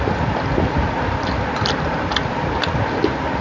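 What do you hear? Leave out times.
Eating by hand: a few soft, sharp clicks and wet smacks as fingers pick through fish curry on a steel plate.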